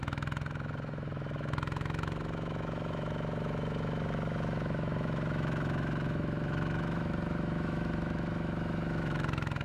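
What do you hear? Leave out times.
Single-cylinder diesel engine of a two-wheel walking tractor running steadily while it pulls a loaded trailer through deep mud.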